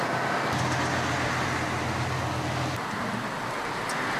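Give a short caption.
Fire-scene ambience: a steady rush of noise.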